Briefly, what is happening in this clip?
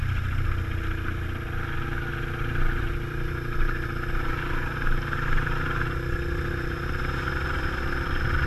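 Off-road motorcycle engines running along a dirt trail, the pitch rising and falling with the throttle, under a rough rumble from wind and bumps on the mounted camera.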